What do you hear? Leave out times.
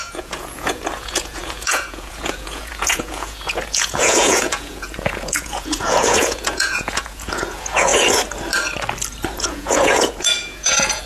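Close-up eating sounds: a person biting and chewing battered fried food dipped in spicy tofu soup, with crunches and wet chewing at irregular intervals.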